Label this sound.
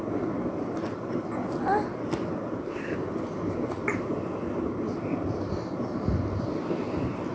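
baby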